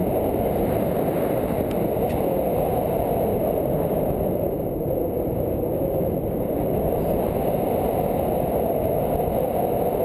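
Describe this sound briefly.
Wind rushing over an action camera's microphone during a tandem paraglider flight: a loud, steady, low rumble with no other sound over it.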